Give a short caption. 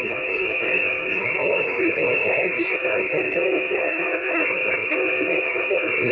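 An HF ham radio transceiver's speaker giving out single-sideband reception: a steady, thin hiss of static, with a weak station's voice faintly heard under it.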